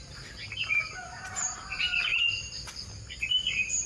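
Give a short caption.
Birds chirping in a dawn chorus, with roosters crowing a few times and a steady high insect trill behind them. Footsteps and handling knocks come and go.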